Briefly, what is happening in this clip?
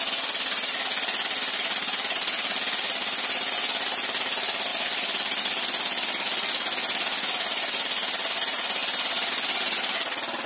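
Engine-driven circular sawmill blade ripping lengthwise through a timber beam, with the engine running steadily underneath.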